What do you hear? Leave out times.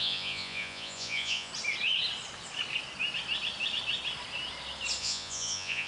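Outdoor birdsong: several birds singing at once in dense, overlapping runs of quick high chirps, over a faint steady background hush.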